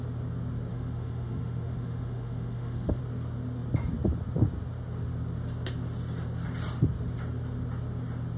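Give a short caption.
Scattered knocks and clicks as the flywheel of a John Deere Type E hit-and-miss engine is rolled over by hand.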